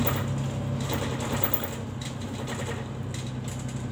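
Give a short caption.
City bus engine and drivetrain running as the bus drives along, heard from inside the passenger cabin.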